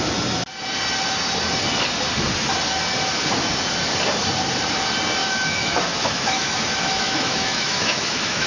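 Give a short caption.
Sawmill machinery running: a steady, loud mechanical noise with a strong hiss from the saws and log conveyors.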